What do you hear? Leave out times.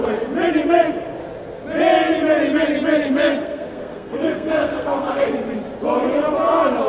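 A line of young men chanting and calling out together in unison.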